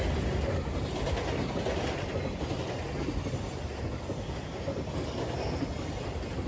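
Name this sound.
freight train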